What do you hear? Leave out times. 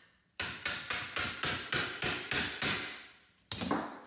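Hammer driving a screwdriver to pop the steel top cover off a microwave magnetron clamped in a vise.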